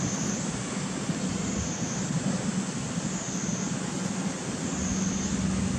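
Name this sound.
ambient noise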